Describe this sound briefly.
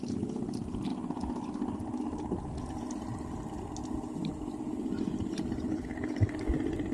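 Shallow river water splashing and sloshing as someone wades and handles a fishing net, with a few louder splashes.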